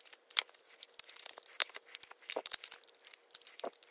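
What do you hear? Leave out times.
Alien Gear ShapeShift holster parts being handled and taken apart: scattered light clicks and scrapes of the plastic holster shell and clips.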